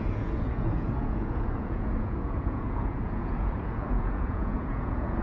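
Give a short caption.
Steady outdoor city background noise, with a low rumble of traffic under a general hum and no single distinct event.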